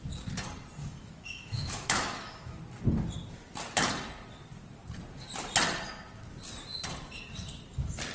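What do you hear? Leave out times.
Squash rally.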